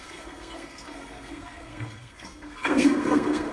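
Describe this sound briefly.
A toilet flushing with a steady rush of water.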